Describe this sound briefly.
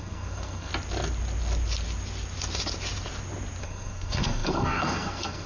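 Spanners clicking and clinking against a rear brake caliper's steel bolt and slider collar as the 13 mm caliper bolt is worked loose while a 15 mm spanner holds the slider's hex collar. The sharp metal clicks come at irregular intervals.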